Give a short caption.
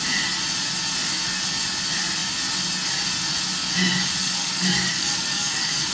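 Steady whirring of a cycling ergometer's rear-wheel brake under hard pedalling.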